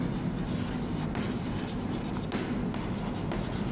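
Chalk writing on a classroom chalkboard: faint strokes of the chalk with a few sharp light ticks as it meets the board.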